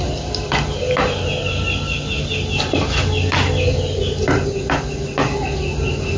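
A spoon knocking lightly against a plastic bowl and tub, about seven separate clicks, as battered nugget pieces are lifted out of the batter and laid in breadcrumbs. Faint bird chirping runs underneath.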